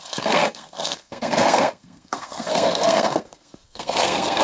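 Plastic snow shovel scraping across a frozen, icy flat roof, pushing snow in four rasping strokes about a second apart.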